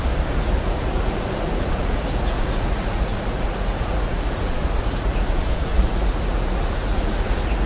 Garden at Sunnymeade, Four Crosses, Powys, Wales - Garden Ambience World Listening Day
Quiet background garden ambience with birdsong, wind in trees, light rain falling, cars on nearby road